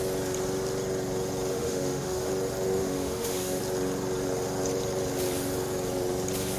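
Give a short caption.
Small electric motor driving a miniature rice thresher's drum, running with a steady drone.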